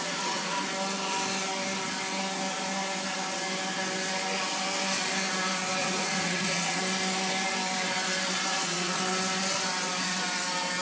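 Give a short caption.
Plaster spraying machine running, a steady droning hum with a strong hiss of air and plaster being sprayed through the hose and gun onto the wall.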